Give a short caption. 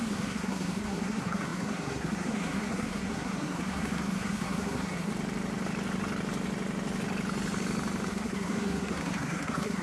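Boat engine running steadily, a constant hum.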